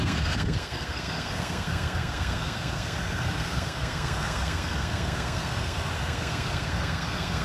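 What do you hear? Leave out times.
Steady low rumble of wind on the microphone over the distant running of a John Deere tractor.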